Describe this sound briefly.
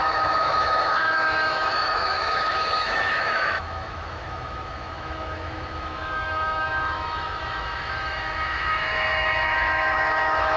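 Diesel locomotive horn blowing long chime blasts over the rumble of a running train.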